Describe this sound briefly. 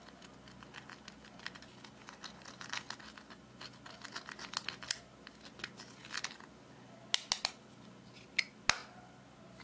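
A small spatula scraping and picking pressed eyeshadow out of its compact, a run of short scratches and clicks.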